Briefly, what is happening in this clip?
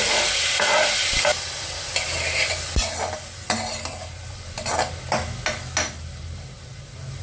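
Whole spices (cumin seeds, black pepper, cloves) sizzling in hot oil in a kadai, with a steady hiss and sharp taps of a spatula on the pan as chopped vegetables are tipped in and stirred.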